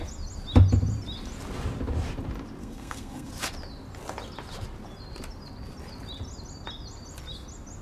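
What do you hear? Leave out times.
Birds chirping in short phrases repeated over and over.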